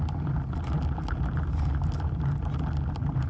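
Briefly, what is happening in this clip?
Steady riding noise from a road bike rolling on asphalt, picked up by a camera mounted by the front wheel: a loud low rumble of wind on the microphone and tyre on the road, with small ticks and rattles throughout.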